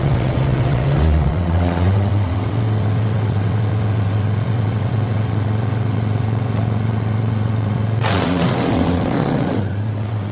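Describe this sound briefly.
Först ST6 wood chipper running with its engine at speed.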